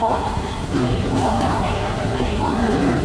Aeroport, Barcelona, Spain - (-198) Airport walks
Recording of an airport ambiance.
Recorded with Zoom H4